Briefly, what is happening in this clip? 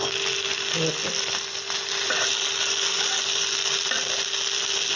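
A ghee-fried roti roll sizzling on a flat pan while it fries to golden.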